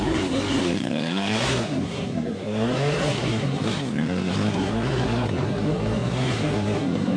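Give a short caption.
UTV engine revving hard in repeated throttle bursts, its pitch sweeping up and down.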